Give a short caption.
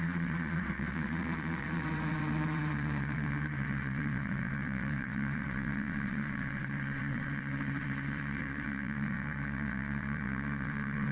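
Austin Seven side-valve four-cylinder engine of a single-seater racing special running hard on track.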